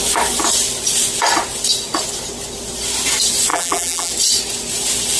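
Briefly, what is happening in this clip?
Dry raffia strands and sneezeweed stems rustling and crackling as they are handled and tucked into the arrangement, with scattered light clicks.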